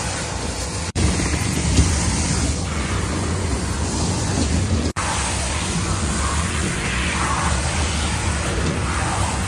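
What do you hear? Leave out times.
Water running from a handheld shower sprayer onto a dog's soapy coat, a steady hiss and splash as the shampoo is rinsed out.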